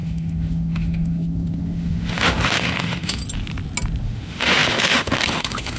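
Slush and ice crunching and scraping in an ice-fishing hole as a skimmer is worked through it, in two bursts about two and four and a half seconds in, over a low steady hum in the first half.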